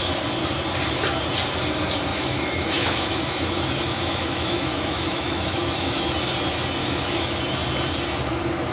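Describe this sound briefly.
Steady hum and hiss of background noise, with faint, small wet clicks as a raw squid is pulled apart and cleaned by hand.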